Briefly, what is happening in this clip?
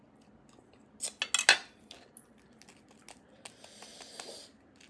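Roasted beef marrow bone being worked with a utensil and eaten.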